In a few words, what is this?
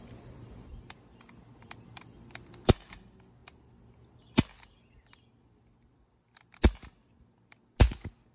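air pistol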